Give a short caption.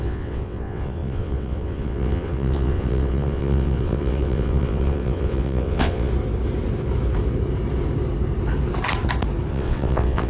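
Handling noise over a steady low hum.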